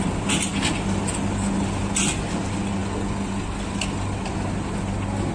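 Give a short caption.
Diesel farm tractor engine running steadily at a low, even pitch as it slowly pulls a trailer loaded with sugarcane. A few brief sharp sounds come through over the engine.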